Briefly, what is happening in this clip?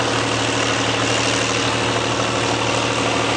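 General Electric UM12C diesel-electric locomotive running as it approaches and draws past with its passenger train. The engine sound gets louder in steps as it nears, with a deep steady hum and a high steady whine over it.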